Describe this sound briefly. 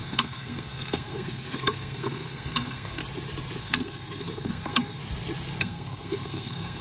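Diced onion sizzling in oil in an Instant Pot on its sauté setting, the onion being stirred, with several sharp clicks of a utensil against the pot.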